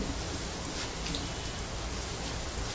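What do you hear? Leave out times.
Hot mustard oil sizzling steadily in a kadhai as whole dried red chillies, garlic and cumin seeds are roasted in it for a tadka.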